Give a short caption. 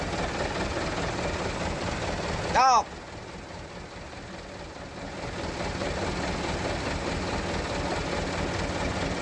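Car engine idling steadily, left running while the brakes are bled.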